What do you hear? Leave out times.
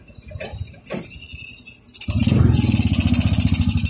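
Kawasaki motorcycle engine of a sidecar tricycle running under way, heard from the sidecar.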